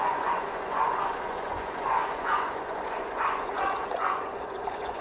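Water poured in a steady stream from a kettle into a wok of sautéed tomatoes, onions and ginger, splashing into the liquid.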